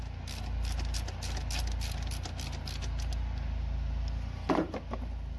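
Hand ratchet with a 10 mm socket clicking in quick, uneven runs as a small bracket screw is backed out. Near the end comes a single sharp metallic knock.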